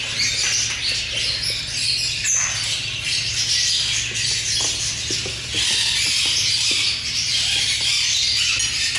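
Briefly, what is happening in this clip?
A dense chorus of many small caged birds chirping and twittering together without pause, over a faint steady low hum.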